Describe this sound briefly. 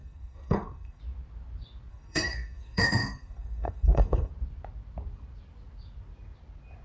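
Kitchenware being handled: dishes, pans and utensils clink and knock in irregular bursts, a few of the clinks bright and ringing.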